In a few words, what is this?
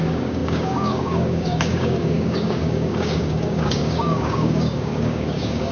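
bird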